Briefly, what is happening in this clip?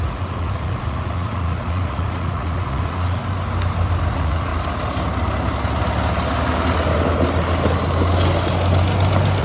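Diesel farm tractor engines running as loaded tractors pull trailers of round hay bales past.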